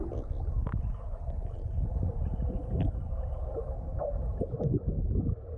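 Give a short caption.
Pool water heard through a submerged action camera: a muffled low rumble and gurgling with the highs cut off, broken by short faint knocks and clicks.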